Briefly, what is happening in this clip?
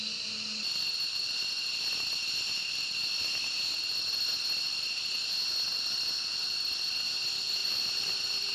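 F-15 Eagle fighter jets' engines running at idle: a steady high-pitched whine over a rushing jet noise. The sound shifts abruptly a couple of times.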